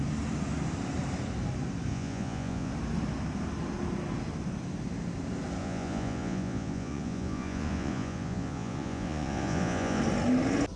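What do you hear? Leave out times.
Seibu 001 series Laview electric train passing close at speed.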